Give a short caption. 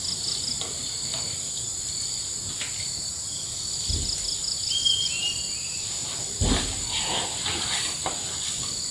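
Tropical rainforest insect chorus: a steady high-pitched drone.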